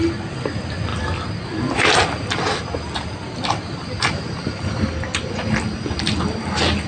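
Fingers mixing and squeezing rice into pork curry on a banana leaf: short wet squishes and sticky clicks, the loudest a brief burst about one and a half seconds in. Wet mouth clicks follow near the end as a handful goes into the mouth.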